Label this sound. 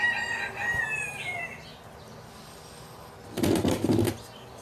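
chicken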